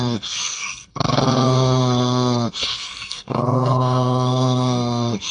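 Small dog growling in long, steady, low growls of about a second and a half to two seconds each, with short pauses between them. One growl ends just after the start, two full growls follow, and another begins near the end.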